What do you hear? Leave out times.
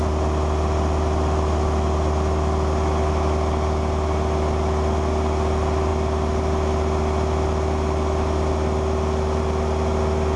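Cessna 172SP's four-cylinder Lycoming IO-360 engine and propeller running steadily in flight, heard from inside the cabin as a constant, even drone.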